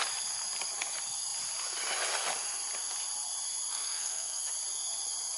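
Steady insect chorus: several high, unbroken tones that hold throughout. Two brief rustles come through it, one right at the start and one about two seconds in.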